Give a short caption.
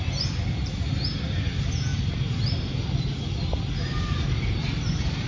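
A small bird chirping over a steady low rumble.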